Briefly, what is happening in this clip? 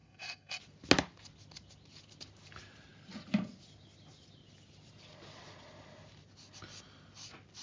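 Fine sanding stick rubbed back and forth against the sprue-gate stub on a clear plastic kit canopy, in runs of quick rasping strokes with pauses between. There are a few sharp knocks.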